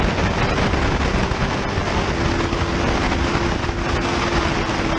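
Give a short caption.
Motorcycle engine at speed, its note rising and falling as it accelerates and shifts, under heavy wind noise on the microphone.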